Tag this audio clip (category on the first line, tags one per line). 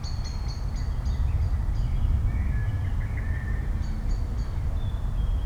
Soundscapes > Nature
field-recording
meadow
nature
raspberry-pi
soundscape